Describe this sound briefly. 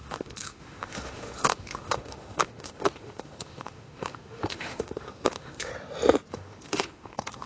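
Close-miked eating: irregular crunching, biting and chewing.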